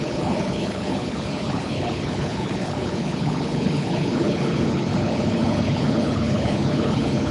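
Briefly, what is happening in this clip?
Tanchem stainless-steel mass mixer running: a steady mechanical hum from its motor drive, with a faint steady whine.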